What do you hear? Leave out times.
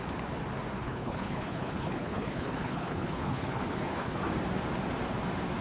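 Steady city traffic noise with a low hum underneath.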